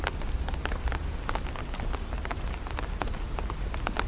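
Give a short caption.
Steady rain falling, with many close drops striking hard surfaces in a dense, irregular spatter.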